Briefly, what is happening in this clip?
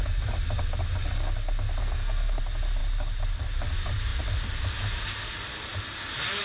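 Kart engines running in the distance under a heavy, uneven wind rumble on the microphone.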